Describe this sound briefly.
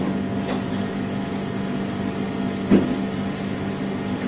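Steady low electrical hum of a kitchen appliance, with a few faint knocks off to the side.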